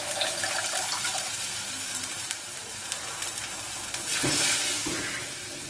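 Water poured in a thin stream into a clay pot of hot curry gravy, splashing and sizzling, then a wooden spatula stirring through the gravy, loudest about four and a half seconds in.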